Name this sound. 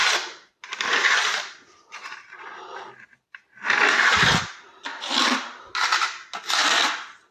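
scraping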